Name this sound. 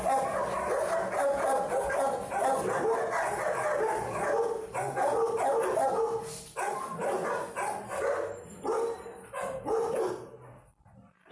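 dogs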